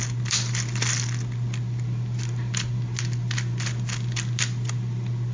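Toothbrush bristles scrubbing the plastic center caps of a disassembled Rubik's cube core: short scratchy strokes and a string of small clicks, the sharpest a little under half a second in.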